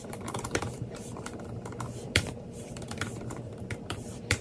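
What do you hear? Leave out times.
Typing on a MacBook Air's butterfly-switch keyboard: light, irregular key taps with a few sharper clicks.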